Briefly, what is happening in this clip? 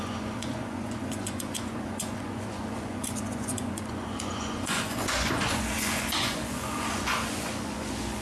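Small clicks and taps of fingers handling a Huawei P10 smartphone's internals, laying down a flex cable and pressing its connectors into place.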